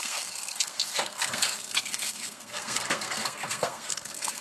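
Dry twigs being pushed into the open firebox of a small metal wood stove: irregular clicks, snaps and clatters of wood against metal, with the kindling fire crackling.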